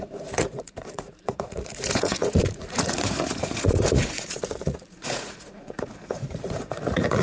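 Packaging of a trading-card blaster box crinkling, tearing and rustling in irregular stretches as the box is unwrapped and opened by hand, with a sharp snap near the end.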